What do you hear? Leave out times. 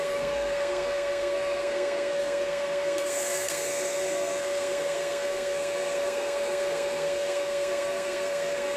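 TIG welding on a steel tube: the welding machine gives a steady hum with a constant whine and a hiss from the arc.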